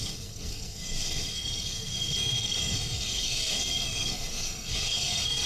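Motorcycle riding along with its engine running and wind rushing over the handlebar-mounted camera. Behind it, an ambulance siren repeats a falling wail about twice a second.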